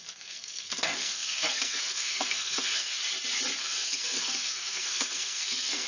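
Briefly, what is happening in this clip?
Eggplant cubes frying in oil in a metal kadhai with a steady sizzle, while a metal spatula scrapes and knocks against the pan now and then as the pieces are turned.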